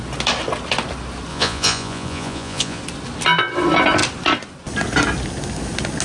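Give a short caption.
Cooking utensils clinking and knocking against pots and dishes in irregular single strikes.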